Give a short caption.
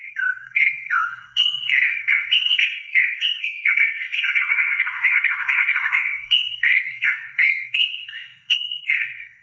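Yellow-vented bulbul (trucukan) singing.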